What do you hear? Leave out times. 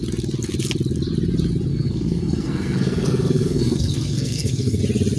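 An engine running steadily at a low, even pitch, with scattered light clicks and knocks.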